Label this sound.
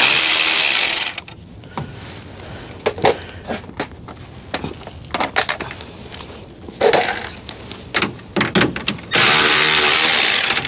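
cordless ratchet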